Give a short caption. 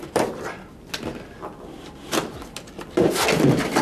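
Cardboard box being opened and handled by hand: a run of rustles, knocks and scrapes from the flaps and box.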